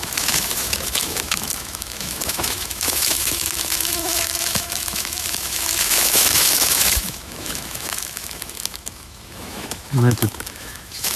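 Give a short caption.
A flying insect buzzing close by.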